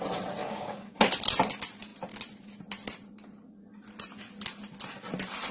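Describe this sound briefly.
Utility knife blade drawn repeatedly along a steel ruler, scoring a sheet of board.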